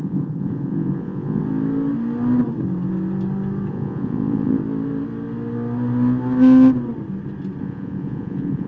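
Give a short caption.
Honda S2000's four-cylinder engine heard from inside the cabin, running at low revs that rise and fall gently at low road speed.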